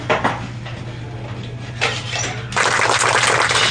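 Wooden window trim being handled: a few light knocks, then a loud rattling scrape lasting about a second near the end, over a steady low room hum.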